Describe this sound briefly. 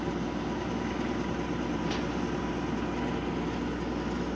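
An engine runs steadily throughout, with a few sharp metallic clicks scattered over it.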